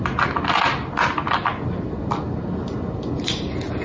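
Scissors snipping washi tape: a quick run of small snips and clicks in the first second and a half, then a couple of single snips.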